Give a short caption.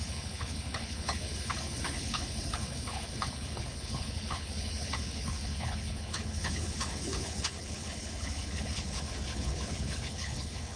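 Metal spatula clicking and scraping on a flat griddle as paneer and peas are chopped and stirred, with steady sizzling from the hot plate.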